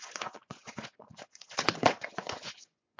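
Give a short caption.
A trading card box being opened by hand and its packs' wrappers torn and crinkled, in irregular bursts of rustling and tearing with brief pauses.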